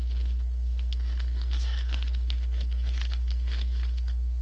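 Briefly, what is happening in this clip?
A plastic snack bag of Orion Gorae-bap fish-shaped crackers crinkling, with irregular small crackles as the crackers are shaken out into a hand. A steady low hum runs underneath.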